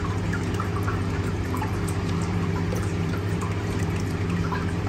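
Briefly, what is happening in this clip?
A steady low hum with faint, scattered drip-like ticks over it.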